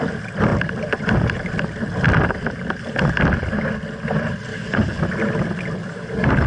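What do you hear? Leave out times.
Water rushing and splashing along the hull of an RS Aero sailing dinghy under way, with wind buffeting the microphone. The loudness rises and falls unevenly with the gusts and waves.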